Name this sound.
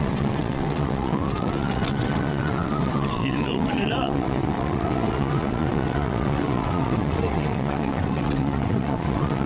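police siren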